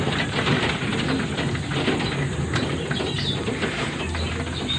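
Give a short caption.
Young racing pigeons cooing and pecking feed from a trough.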